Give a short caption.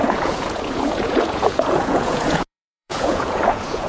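Kayak paddle strokes splashing and dripping in the water, with light rain falling on the lake and the boat.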